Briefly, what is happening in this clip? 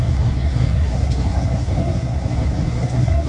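1972 Chevrolet Monte Carlo's V8 engine idling steadily.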